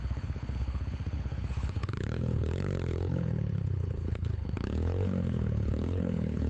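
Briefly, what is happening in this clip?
Dirt-bike engines: a steady idle.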